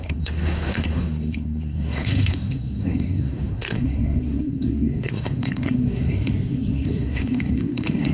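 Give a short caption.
Spinning fishing reel being cranked, retrieving line in a steady whir with faint clicking.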